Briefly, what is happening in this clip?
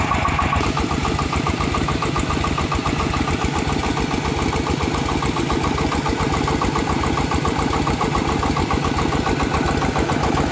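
Single-cylinder diesel engine of a two-wheel tractor running steadily, with rapid, even firing pulses, while it drives a water pump by a V-belt.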